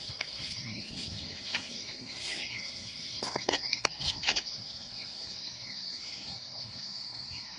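Steady high-pitched drone of an insect chorus, with a few short, sharp chirps and clicks about halfway through.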